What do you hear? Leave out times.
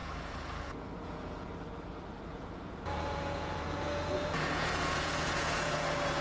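Heavy construction machinery running.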